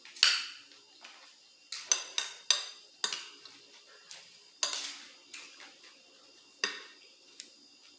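Metal spoon clinking and scraping against a bowl as food is scooped up: about ten sharp, ringing clinks at irregular spacing, with a quick run of four around two to three seconds in.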